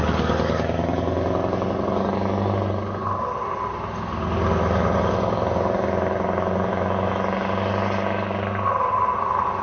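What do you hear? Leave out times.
Scania 164L 580's V8 diesel running loud as the truck moves off and drives by, the engine note rising and falling as it pulls.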